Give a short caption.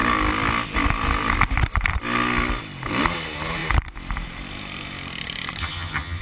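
Motocross dirt bike engine ridden hard round a dirt track, revving up and easing off again and again, its pitch climbing with each burst of throttle.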